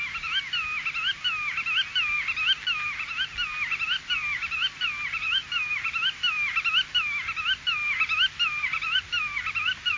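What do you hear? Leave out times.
Black-tailed godwit calling over and over.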